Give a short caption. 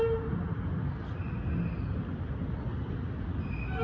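Railroad grade-crossing warning bell ringing in a fast, steady rhythm while the gates lower.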